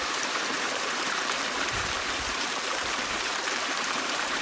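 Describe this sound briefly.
Steady rush of falling water: a spring's spout and a small waterfall splashing onto rocks.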